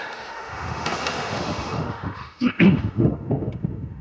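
A car driving past on the road, its noise swelling and fading over about two seconds, followed by a man's voice near the end.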